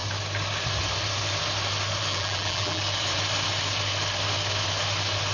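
Wet, salt-water-soaked jackfruit pieces sizzling steadily in hot oil and fried masala in an aluminium pressure cooker, a constant hiss over a low steady hum.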